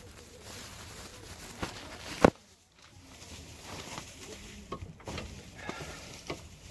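Hand tools working on a car's front brake caliper and carrier: scattered light clicks and knocks, with one sharp knock about two seconds in.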